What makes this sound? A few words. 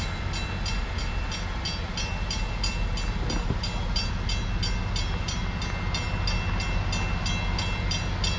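train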